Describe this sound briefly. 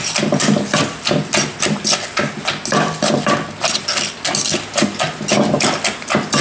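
A wooden pestle pounding in a clay som tam mortar, bruising tomatoes into the chilli, garlic and seasonings, in a quick, steady rhythm of knocks.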